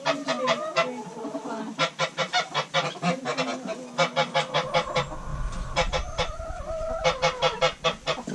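Chickens cackling and squawking in rapid runs of short, sharp calls, several clusters one after another.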